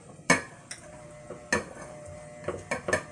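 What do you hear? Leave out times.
Silicone spatula stirring melting soap in a saucepan, with light, irregular clicks and taps as it knocks and scrapes against the pan.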